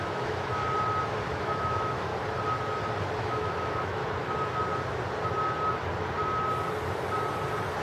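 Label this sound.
reversing alarm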